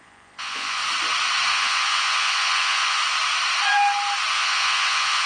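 Steam hiss from a model steam locomotive's DCC sound decoder, played through the model's small speaker. It starts suddenly about half a second in, holds steady and begins to fade near the end, with a brief faint tone sounding over it partway through.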